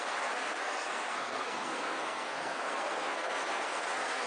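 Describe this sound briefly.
Small sea waves washing steadily onto a sandy beach.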